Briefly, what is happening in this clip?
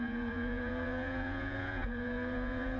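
Triumph Daytona sport bike engine under load on track. The revs dip slightly.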